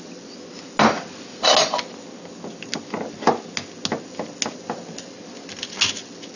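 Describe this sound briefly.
Eggs and their cardboard carton being handled.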